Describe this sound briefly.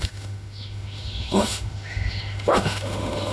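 Two puppies giving several short, sharp yaps while scrambling about in a bag of sand.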